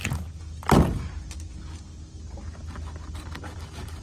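A single loud thump about a second in, followed by light taps and handling noise from a knife working on fish fillets laid on cardboard.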